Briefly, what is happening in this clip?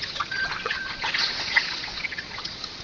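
River water splashing and trickling around a wooden canoe as someone wades in the shallows, with scattered small clicks and knocks.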